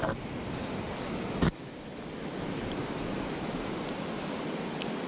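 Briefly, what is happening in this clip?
Steady rush of wind on the microphone and running river water.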